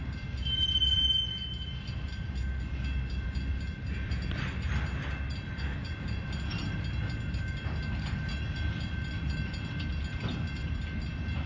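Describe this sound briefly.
Slow-moving freight train cars rolling past.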